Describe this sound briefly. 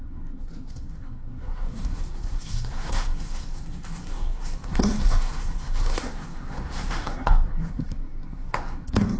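Hockey card packs being torn open and their wrappers and cards handled: irregular crinkling and rustling with sharp tearing crackles.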